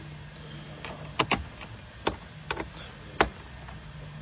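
About five sharp, irregular clicks and taps of a screwdriver working the head-unit mounting screws and knocking against the dash plastic as the screws are loosened a fraction. A faint steady low hum runs underneath.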